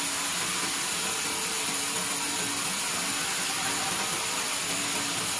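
Band-saw mill blade ripping lengthwise through a squared pine beam as the carriage feeds it past: a steady, dense hiss with a thin high whine above it.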